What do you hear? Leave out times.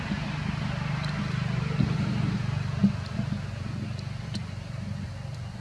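Low, steady engine rumble, like a motor vehicle running, slowly fading.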